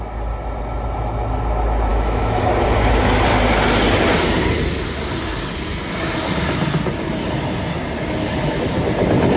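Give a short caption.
High Speed Train with a Class 43 diesel power car at each end passing through a station at speed without stopping.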